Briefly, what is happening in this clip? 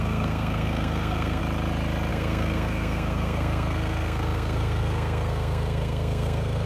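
Walk-behind power tiller's small engine running steadily under load as its tines churn soil between crop rows.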